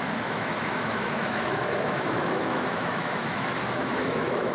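Birds calling: a quick run of short, high chirps, about two a second, over faint steady background noise.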